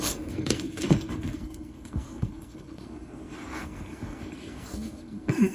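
A small dog, a Pomeranian, moving about and getting up onto an upholstered armchair: light patter and a few soft clicks of paws, otherwise quiet.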